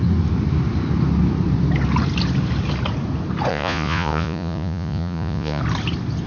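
Water trickling and splashing in a small, water-filled muddy hole, in three short splashes about two seconds apart.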